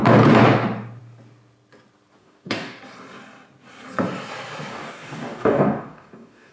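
The aluminium rip fence is set onto the table saw's metal fence rail with a loud clunk that rings briefly. A second, smaller knock follows, then a scraping slide along the rail with two more knocks as the fence's locking lever is worked.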